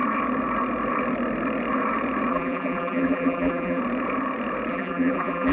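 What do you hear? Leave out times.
Steady wind and road rush on a bicycle-mounted camera riding a paved trail, a constant noise with no breaks.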